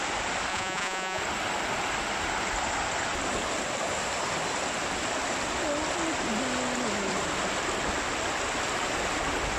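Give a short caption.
Shallow stream rushing in small white cascades over stepped rock ledges: a steady, unbroken rush of water.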